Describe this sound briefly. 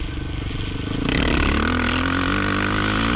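Suzuki LTZ sport quad's single-cylinder four-stroke engine running hard at high revs.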